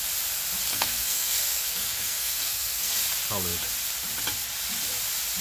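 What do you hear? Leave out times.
Ground beef sizzling in a dark steel frying pan, stirred and scraped with a wooden spatula as the spice mix is worked in. A steady frying hiss runs throughout, with irregular short scraping strokes.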